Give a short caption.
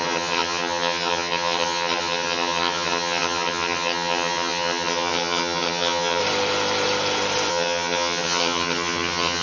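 Koi tank's water pump running with a steady hum, while water splashes and trickles continuously from the filtration into the tank.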